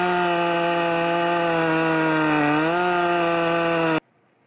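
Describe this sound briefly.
Stihl MS 441 Magnum two-stroke chainsaw with a 36-inch bar running under load in red oak, its engine pitch sagging and recovering a couple of times as the long bar bogs in the cut.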